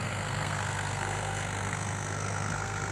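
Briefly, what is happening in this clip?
Mahindra 415 tractor's diesel engine running at a steady speed while it drives a rotavator through the soil.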